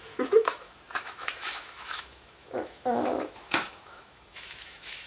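A small cardboard box being opened and its contents handled: light rustles and taps, with a sharp tap about four seconds in. Two short voice-like sounds come about half a second and three seconds in.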